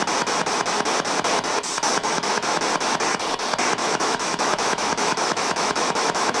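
Spirit box radio sweeping through stations: a steady hiss of static chopped into about six pulses a second.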